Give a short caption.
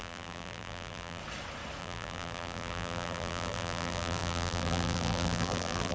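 Cars driving through a flooded road ford: engine noise and splashing water.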